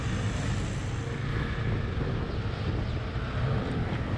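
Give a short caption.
KTM motorcycle engine running under way, mixed with wind and road noise on a helmet-mounted camera.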